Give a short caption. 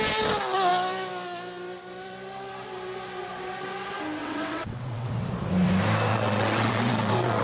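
Rally cars passing one after another at speed on a gravel stage, about five loud passes, each engine revving hard with its pitch rising and dropping through gear changes as the car approaches and goes by.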